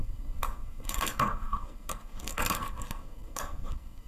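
Fingerboard clacking on a tabletop: an irregular series of short, sharp taps and clicks, with brief scrapes, as fingers flick and push the little deck.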